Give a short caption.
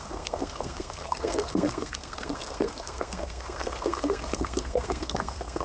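Water trickling and splashing in irregular small bursts, over a steady low hum.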